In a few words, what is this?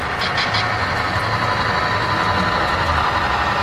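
model train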